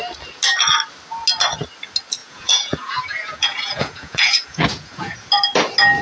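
Irregular clinks and light knocks on a ceramic bowl of small fish as they are cut and handled, one clink near the end ringing on briefly.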